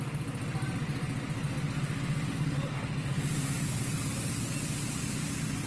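Diesel engine of a high-deck tour coach running steadily at low speed as it moves slowly past close by, with a short burst of hiss near the end.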